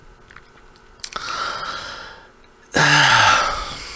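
A man draws a breath, then lets out a short, breathy voiced sigh that falls in pitch about three seconds in. A faint mouth click comes shortly before the breath.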